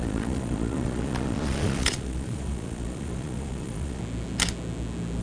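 Two sharp clicks about two and a half seconds apart, over a steady low room hum.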